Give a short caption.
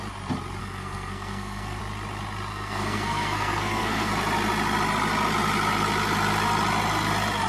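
Kirloskar diesel engine of a JCB 3DX backhoe loader running under working load.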